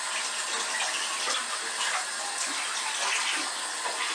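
Kitchen tap running water steadily into the sink.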